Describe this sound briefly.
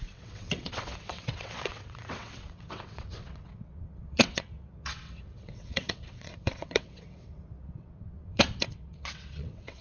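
Storm PC1 airsoft sniper rifle with a suppressor firing repeatedly: a run of quiet, sharp snaps.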